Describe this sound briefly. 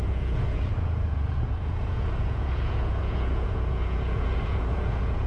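Moped engine running steadily under way, with wind rushing over the helmet-mounted action camera's microphone.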